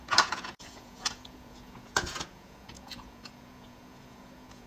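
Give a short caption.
Chewing and mouth sounds of someone eating a xuemeiniang, a soft snow-skin mochi cake with a cream filling: irregular short sounds.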